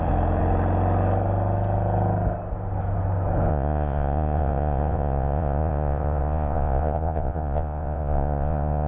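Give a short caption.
Porsche 718 Boxster GTS engine and exhaust running as the car is driven, a steady engine note that rises and falls a little with throttle.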